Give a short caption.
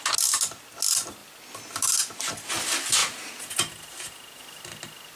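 Small engine parts being handled during reassembly of a Briggs & Stratton Quantum engine.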